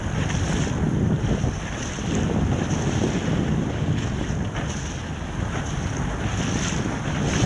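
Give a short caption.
Steady wind buffeting the microphone, with water splashing and lapping as a boat moves through choppy water.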